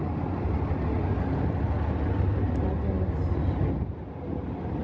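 Army cargo truck driving past close by: a loud, steady engine rumble that eases about four seconds in.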